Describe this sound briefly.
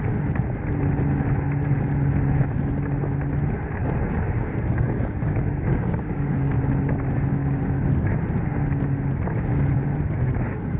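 Jet ski running at speed across open water: a loud, steady rush of wind and spray over the microphone.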